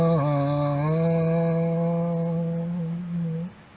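A man chanting long, steady held notes in a low voice. The pitch steps down slightly twice in the first second, and the note breaks off shortly before the end for a short pause.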